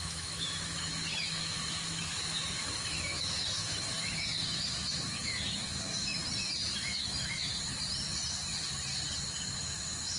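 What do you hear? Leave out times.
Riverside ambience: many short bird chirps scattered throughout, over a steady low rumble and a thin steady high tone.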